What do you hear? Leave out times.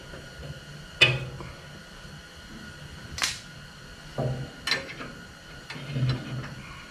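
Scattered metal clicks and knocks, with a few duller thuds, as a retaining key is pulled from a steel pin with pliers and the loader support bar is handled against its bracket.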